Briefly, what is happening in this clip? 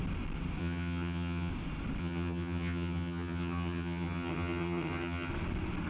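Four-cylinder Cummins ISBe diesel of an Agrale MT12.0 LE midibus under way.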